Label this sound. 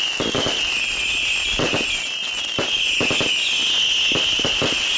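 fireworks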